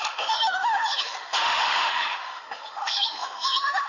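Outdoor birdsong: short, high chirps throughout. About one and a half seconds in there is one sudden half-second burst of noise.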